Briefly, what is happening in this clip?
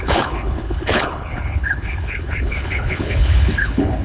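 Birds calling at a waterside, a steady string of short calls with a few longer ones mixed in, broken by loud thumps.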